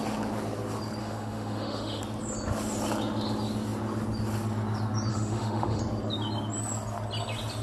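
Small birds chirping in scattered short calls over a steady low mechanical hum.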